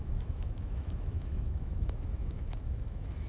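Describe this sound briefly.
Wood fire crackling in a small folding metal twig stove, with irregular sharp pops and snaps over a steady low rumble.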